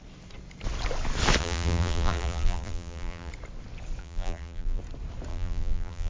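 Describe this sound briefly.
Shallow bay water sloshing and lapping around a wading angler.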